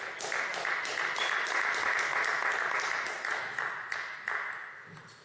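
Spectators applauding at the end of a table tennis rally, a dense patter of clapping that starts at once, holds, then dies away over the last second or two.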